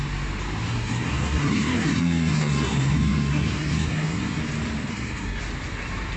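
A motor vehicle's engine passing close by, a low hum that swells to its loudest about two seconds in and then fades, over steady city traffic noise.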